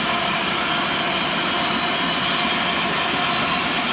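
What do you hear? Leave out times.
Grain hopper wagons rolling slowly past, with a steady rumble and thin, high, wavering squeals from the steel wheels.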